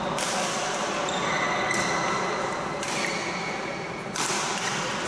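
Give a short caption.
Badminton rally.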